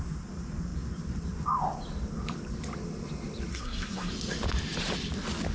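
A few sharp pops at the water's surface on a calm mangrove channel, the loudest near the end, with a short chirp about one and a half seconds in.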